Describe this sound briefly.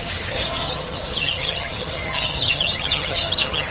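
Outdoor birdsong ambience: several birds chirping and calling over a low, steady rumble that grows louder.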